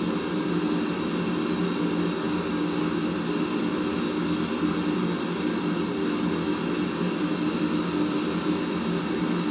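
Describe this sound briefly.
Gas forge burner running with a steady, even roar, with no hammer blows.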